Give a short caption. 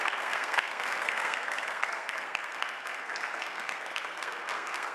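Audience applauding, a dense patter of many hands clapping that slowly softens.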